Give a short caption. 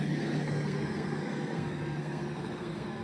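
Indonesian CC206 diesel-electric locomotive with its engine running steadily.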